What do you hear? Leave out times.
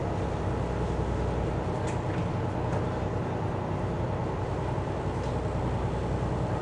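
Cruise boat's engine running steadily, a constant low drone heard from inside the passenger cabin.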